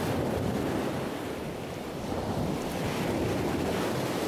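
Ocean surf: a steady rushing wash of waves that swells and falls back twice.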